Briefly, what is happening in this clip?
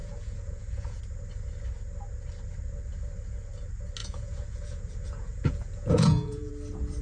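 Small clicks of utensils on dishes over a steady low hum.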